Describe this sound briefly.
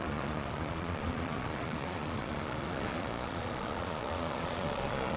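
Steady road traffic noise, swelling and fading as vehicles pass.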